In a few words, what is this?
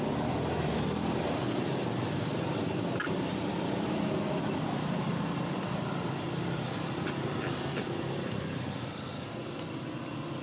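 vehicle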